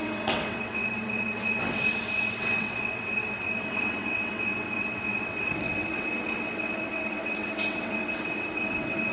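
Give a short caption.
Hydraulic skateboard deck transfer press starting up and running as a deck is fed under its heated transfer wheel.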